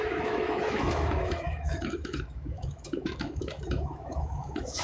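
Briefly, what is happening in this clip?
Road and engine noise inside a moving vehicle.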